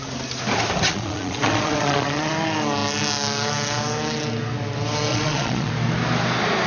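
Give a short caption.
Stock car engines revving hard on a dirt track, with tyre noise and skidding.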